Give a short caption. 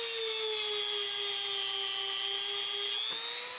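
EzzDoo handheld rotary sharpener spinning a diamond bit against a chainsaw tooth, a steady high whine.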